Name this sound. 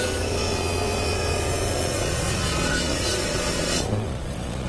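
bench grinder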